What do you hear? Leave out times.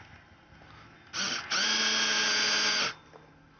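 Cordless drill-driver running in short bursts as it drives screws into a thermostat wall plate.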